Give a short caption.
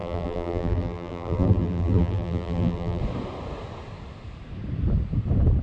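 Small sea waves breaking and washing up a sandy beach.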